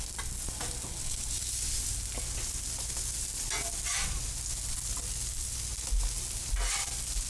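Veggie patties sizzling on a hot Blackstone flat-top griddle, while a metal spatula scrapes across the steel plate a few times as they are flipped.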